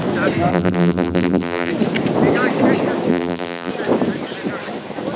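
Several people talking indistinctly, with wind on the microphone.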